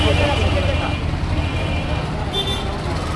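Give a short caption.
Busy street traffic: engines of cars and auto-rickshaws running close by.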